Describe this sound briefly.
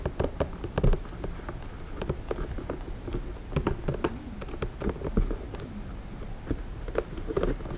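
Fingernails picking at and peeling protective plastic film off a leather handbag's gold metal hardware, making scattered small clicks and crinkles.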